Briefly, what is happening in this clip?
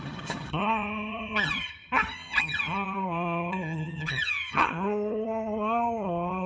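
Siberian husky "talking".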